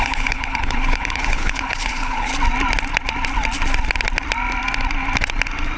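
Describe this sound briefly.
Radio-controlled off-road buggy driving over sand, heard from a camera mounted on the car: its motor gives a steady, slightly wavering whine, with frequent short knocks as the chassis bumps over the ground.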